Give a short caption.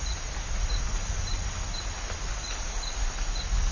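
Amazon rainforest night ambience: a steady chorus of insects.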